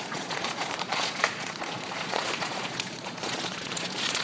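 Clear plastic packaging crinkling and rustling in the hands, with many small crackles, as a packet of engine bearing shells is handled and opened.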